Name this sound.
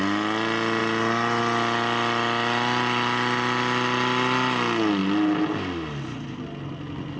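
fire pump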